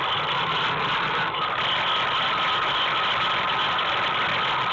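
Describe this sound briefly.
Steady, loud rolling noise of a dog-drawn tricycle moving along an asphalt road, unchanging throughout.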